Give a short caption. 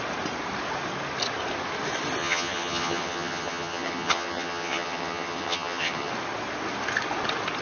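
Crab curry simmering in a wok: a steady sizzling hiss broken by a few sharp pops.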